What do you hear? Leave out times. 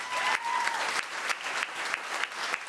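Audience of graduates and guests applauding, a dense steady clapping.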